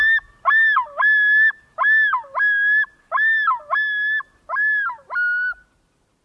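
Common loon giving its yodel call: a long rising note, then four repeated two-part wailing phrases, each note swooping down and back up.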